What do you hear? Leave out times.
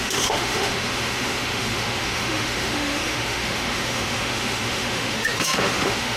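A spoon knocks and scrapes against cookware a handful of times while rice and masala are layered into a biryani pot.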